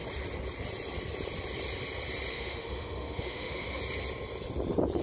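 Fishing trawler's diesel engine running steadily under way, a low rumble with hiss over it, swelling briefly near the end.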